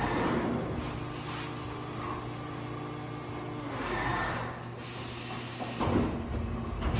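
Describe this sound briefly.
Haas CNC vertical milling machine cutting a part under flood coolant.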